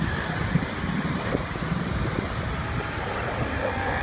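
Street traffic noise with wind buffeting the microphone while riding along a city road, and a single sharp knock about one and a half seconds in. A faint steady high tone comes in near the end.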